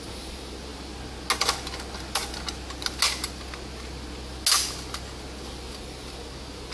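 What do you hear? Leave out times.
Battery-operated tin flying saucer toy.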